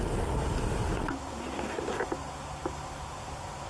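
Handling noise on the camera's microphone: a low rumble for about a second that ends in a sharp knock, then a few lighter clicks over a faint steady hum.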